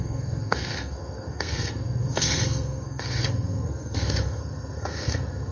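Insects chirping in a faint, steady high drone, with short sharp pulses about once a second.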